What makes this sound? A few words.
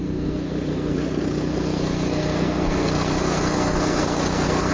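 mini bike engine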